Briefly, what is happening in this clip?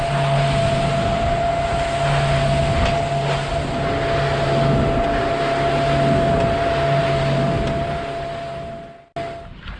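Motorboat running fast over open sea.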